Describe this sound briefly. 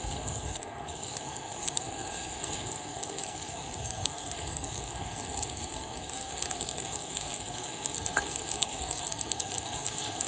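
Seafood and mushroom ravioli frying in a cast iron skillet, a steady sizzle, with a few light scrapes and clicks of a metal spatula turning the food in the pan.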